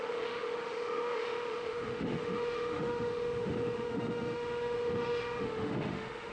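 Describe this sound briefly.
An outdoor warning siren sounding one steady note under a storm sky.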